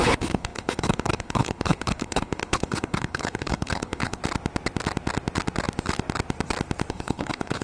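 Rapid, even clicking buzz of a GoPro's wifi interference picked up by an external microphone, about eight to nine clicks a second, over the rustle of booklets being handled.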